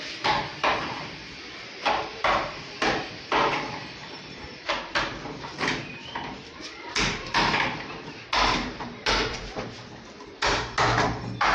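Hammer blows on woodwork: about twenty sharp strikes at an uneven pace, often two in quick succession.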